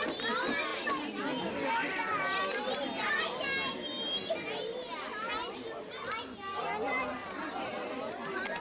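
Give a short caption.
A group of young children talking and calling out at once, their high voices overlapping without a break.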